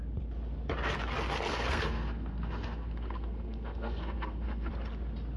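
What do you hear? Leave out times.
Kitchen handling noises: a few light clicks and taps.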